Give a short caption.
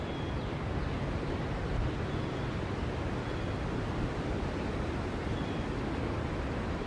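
Steady outdoor background noise, an even hiss.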